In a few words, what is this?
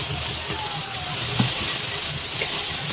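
hiss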